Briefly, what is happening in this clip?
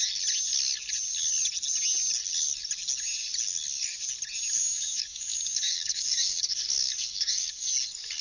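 Swiftlets twittering and chirping in a dense chorus of high, quick calls with many short falling sweeps: the swiftlet lure call used to draw the birds to a swiftlet house.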